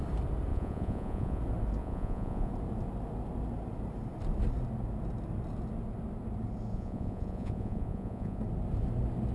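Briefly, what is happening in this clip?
Car engine and tyre noise heard from inside the cabin while driving on paved road; the engine's hum rises and falls as the speed changes.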